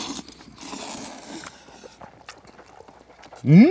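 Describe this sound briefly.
Noodles in broth being slurped noisily.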